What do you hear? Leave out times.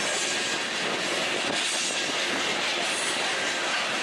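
Freight train of covered hopper cars rolling past close by: a steady rumble of steel wheels on rail with clickety-clack over rail joints.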